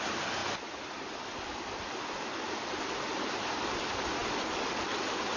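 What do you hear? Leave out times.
Steady rushing of running water, like a forest stream.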